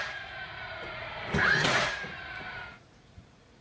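Cordless DeWalt nailer firing nails into a pine floating shelf: one sharp shot right at the start and another just under two seconds in, each followed by the nailer's motor whine falling in pitch as it winds down.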